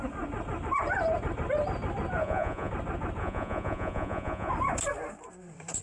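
Starter motor cranking a cold VW T4 diesel engine for about five seconds, a fast even chugging with a few high squeaky glides over it, then stopping sharply without the engine catching. A single sharp click follows about a second later.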